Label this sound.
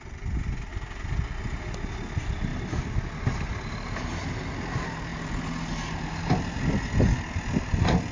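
truck engine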